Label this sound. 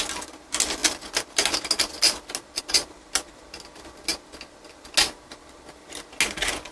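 plastic toy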